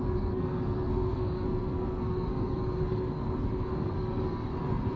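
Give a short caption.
Steady engine hum with a constant drone, over a dense low rumble of wind on the microphone.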